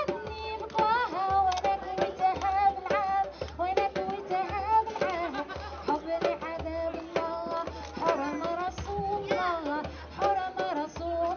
Jens en zijn vrouw tijdens Buurtfeest De verademing
Segbroek, The Netherlands, 12 May 2012